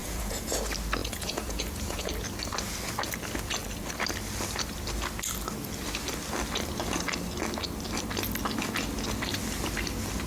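Close-miked chewing of a mouthful of soy-sauce-fried beef strips: many small wet mouth clicks and smacks, with one louder click about halfway through.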